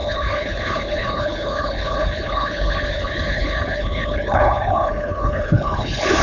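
Karnaval cotton candy machine running: its spinning head and motor give a steady hum with a tone that pulses several times a second. A sharp click comes about three-quarters of the way through, and a brief rustling noise near the end.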